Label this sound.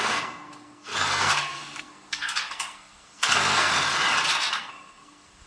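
power tool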